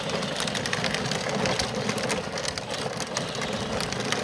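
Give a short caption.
Child's battery-powered ride-on ATV driving steadily along an asphalt path: the hard plastic wheels rumble on the pavement over the whir of the electric motor and gearbox.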